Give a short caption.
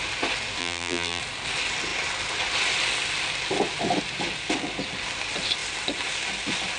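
Papaya leaves stir-frying in a wok: steady sizzling of hot oil, with a wooden spatula scraping and knocking against the pan.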